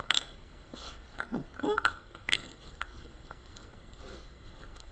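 A puppy making a run of short, high yips and whining cries at a Milk-Bone dog biscuit in the first three seconds, then quieter, with a few faint clicks as it works at the biscuit.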